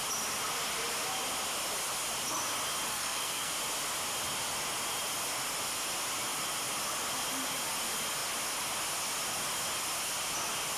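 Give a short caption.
PALI PEPA 30/30/8 rinser-filler-capper triblock running at 5000 bottles an hour, filling beer into glass bottles: a loud, steady machine noise with hiss, and short high ticks now and then.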